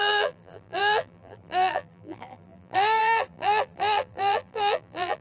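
A young woman laughing hard in a string of high-pitched whoops, each rising and falling in pitch, with one longer held whoop about two and a half seconds in and the whoops coming faster toward the end.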